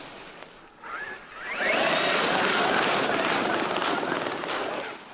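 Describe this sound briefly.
Traxxas X-Maxx brushless electric RC monster truck churning through a muddy puddle, its spinning tyres throwing up spraying water in two long surges.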